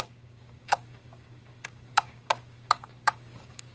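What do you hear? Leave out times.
Pink homemade slime of glue, baking soda and eye drops being poked, squeezed and stretched off a wooden tabletop: scattered sticky clicks and pops, over a steady low hum.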